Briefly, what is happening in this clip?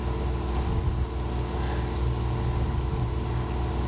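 Steady low mechanical hum with a few held tones, unchanging throughout, with a couple of faint light ticks from hands handling a rubber hose and plastic fitting.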